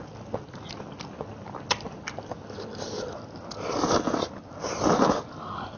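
Close-miked chewing of a seafood stew, with sharp wet mouth clicks, then two louder, longer mouth sounds about four and five seconds in as the next spoonful is eaten.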